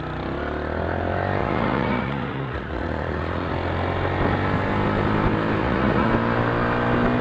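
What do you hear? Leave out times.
Motorcycle engine running under way, its revs climbing and dropping again and again as it pulls through the gears.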